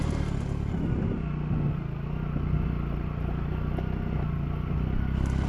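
Motorcycle engine running as the bike is ridden over a rough off-road track, its note wavering briefly about one and a half seconds in.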